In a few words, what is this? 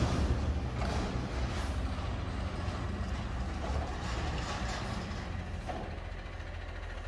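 garbage truck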